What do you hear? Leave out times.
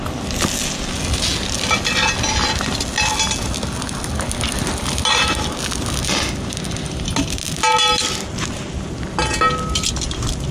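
Metal tongs clinking against a metal pan and plate as grilled potatoes are picked up and plated: scattered clinks, several of them ringing briefly.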